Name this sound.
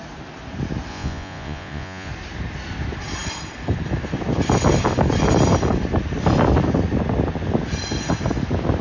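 train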